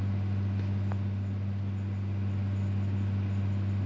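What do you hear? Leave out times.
Hydraulic excavator's diesel engine running steadily, heard from inside the operator's cab.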